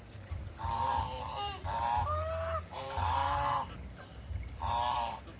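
Chinese geese honking, about five loud nasal calls one after another, with a low rumble underneath.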